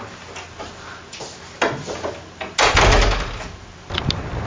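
Wooden room door being opened and shut, with a few light clicks and knocks first and a loud thud as it closes about three seconds in.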